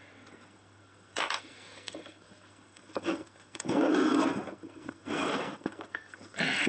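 Handling noise in a workshop: one sharp click, then several short bursts of rubbing and scraping, the last one the loudest.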